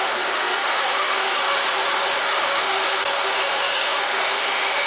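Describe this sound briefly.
Small carving chainsaw running steadily at high speed, cutting feather detail into a wooden owl carving.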